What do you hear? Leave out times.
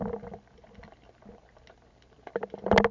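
Swimming strokes heard underwater.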